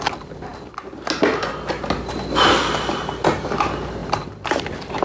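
Plastic action-figure packaging being handled as stiff twist ties are untwisted from a plastic tray: scattered sharp clicks and crinkles of plastic, with a longer rustle about halfway through.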